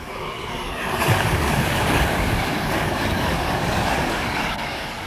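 Sea surf swelling and washing over a rocky shore, building for a few seconds and then fading, with wind rumbling on the microphone.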